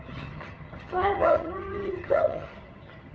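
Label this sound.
dog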